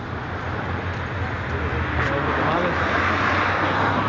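A motor vehicle approaching along the street, its road noise swelling steadily louder, over a low steady hum.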